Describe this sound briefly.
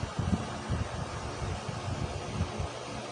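Light clicks and rustles of paper sticker sheets and a plastic cube being handled on a table, over a steady low background rumble.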